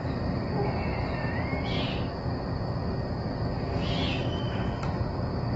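Outdoor insect chorus, a steady high-pitched drone, with three short high calls about two seconds apart.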